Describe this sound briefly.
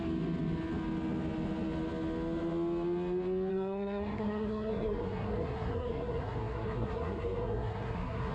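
Kawasaki ZX-6R inline-four motorcycle engine running at high revs, its pitch sweeping up and down as the bike speeds up and slows, with a few abrupt steps in pitch.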